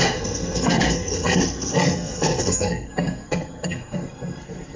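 Wooden clockwork mechanism of a hand-built Easter clock: a heavy wooden knock as the round wooden stone rolls aside and stops, then a run of wooden clacks about two a second that fade away while the figure rises into the opening.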